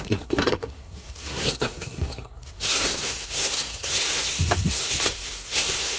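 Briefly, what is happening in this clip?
Thin plastic bags crinkling and rustling as they are pulled and handled, with a few dull thumps of parts being shifted.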